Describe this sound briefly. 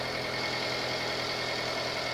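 2015 Chrysler 200's 2.4-litre MultiAir inline-four engine running at a steady idle.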